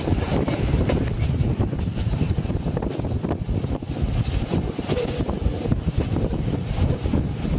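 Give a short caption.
Bernina Railway train running, heard from inside a carriage: steady rumble and clatter of wheels on the track.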